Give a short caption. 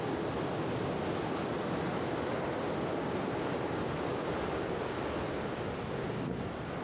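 Ocean surf washing against rocks in a steady hiss that swells and eases slowly, with some wind on the microphone.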